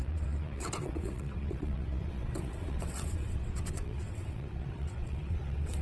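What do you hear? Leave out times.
Oil filter housing cap being screwed back on by hand, with scattered clicks and scrapes as it is turned down onto its threads, over a steady low background rumble.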